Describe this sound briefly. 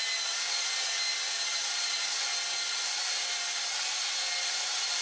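Electric drill spinning a stone cylinder hone in a bore of a Ford Model A/B four-cylinder flathead block, taking out taper and out-of-round.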